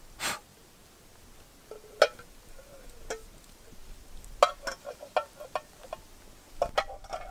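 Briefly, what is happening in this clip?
Metal camp cookware clinking and knocking as a small kettle and pot are handled on a camp stove, with water being poured into a pot.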